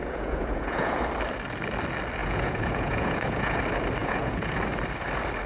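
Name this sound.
skis on snow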